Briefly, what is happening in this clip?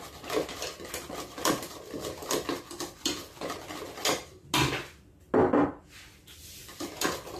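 Wire whisk beating thick custard in a stainless steel pot, the wires clicking and scraping against the pot's sides in quick irregular strokes.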